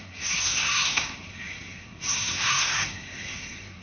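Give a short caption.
Robi humanoid robot's servo motors whirring as it walks forward, in three separate bursts.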